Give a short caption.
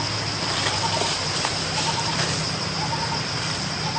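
Forest ambience dominated by a steady high-pitched insect drone.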